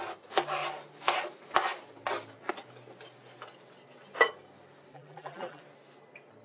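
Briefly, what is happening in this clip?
Wire whisk stirring cheesecake batter in a glass bowl, the metal wires scraping and tapping against the glass in a run of quick strokes.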